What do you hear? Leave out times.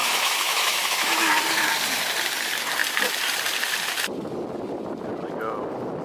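A large herd of Cape buffalo stampeding.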